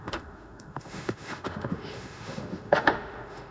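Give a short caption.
Firework explosions.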